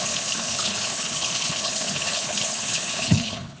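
Kitchen faucet running steadily into a stainless-steel sink. A little after three seconds in there is a single knock, and the flow dies away as the tap is shut off.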